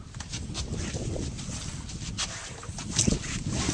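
Wind rumbling on the microphone on an open flats skiff, with scattered small splashes and knocks as the boat is poled through shallow water.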